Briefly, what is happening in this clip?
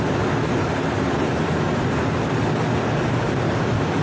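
Steady outdoor noise hiss.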